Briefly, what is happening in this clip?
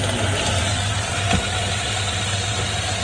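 A pan of mince, peppers and chopped tomatoes simmering and sizzling on the hob over a steady low hum, with a couple of faint clicks.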